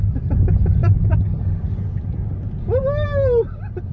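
Steady low road and wind rumble inside a moving Tesla Model 3, an electric car, so there is no engine note. About three seconds in, a person lets out one drawn-out vocal exclamation that rises and then falls in pitch.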